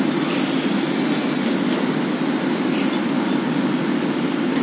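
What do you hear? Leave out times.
Motorised roof ventilator running: a steady low rush of air from its fan.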